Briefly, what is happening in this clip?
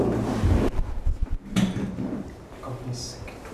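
An office chair scraping and creaking as a person sits down at a desk.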